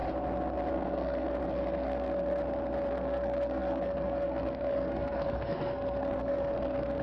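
City transit bus engine and drivetrain running at a steady cruise, heard from inside the cabin: a loud, even drone with a constant mid-pitched hum over a low rumble.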